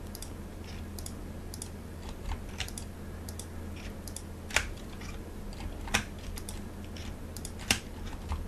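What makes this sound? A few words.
mouse click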